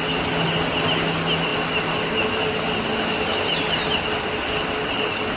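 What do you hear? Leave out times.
A steady chorus of chirping insects, several trilling at different pitches, over an even background hiss. Faint low humming notes come and go.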